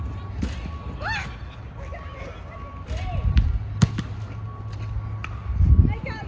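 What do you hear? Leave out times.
Soccer ball being kicked and bouncing on grass: a string of irregular thuds scattered through the play, over a steady low background rumble.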